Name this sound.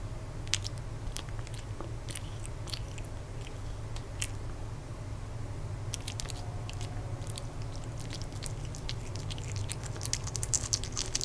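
cat eating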